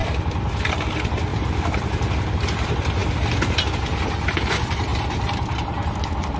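Wet concrete pouring off a chute into a steel wheelbarrow, the gravel in the mix rattling and slapping in many small hits. Under it runs the steady hum of a concrete mixer's engine.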